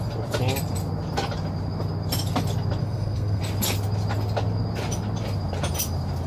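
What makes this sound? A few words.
hand tools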